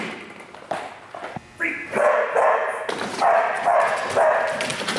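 A dog barking repeatedly, about six short barks in quick succession starting about one and a half seconds in.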